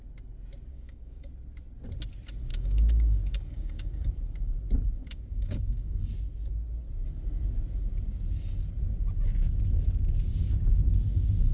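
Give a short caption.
Car driving slowly, heard from inside the cabin: a steady low rumble of engine and tyres.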